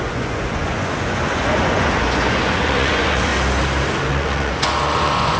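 Road-vehicle engine and traffic noise: a steady low rumble that grows louder. Near the end a brief higher tone cuts in.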